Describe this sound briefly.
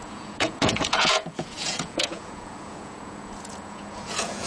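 Irregular knocks, clicks and rattles of an antique wooden sewing-machine case and its metal hand crank being handled and moved about.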